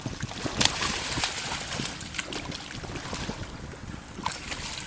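Wind buffeting the microphone over water sloshing and splashing against a boat's hull, where a hooked fish thrashes at the surface. A few sharp knocks cut through, the loudest about a second in.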